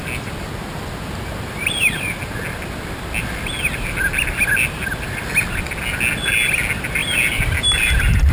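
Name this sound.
duck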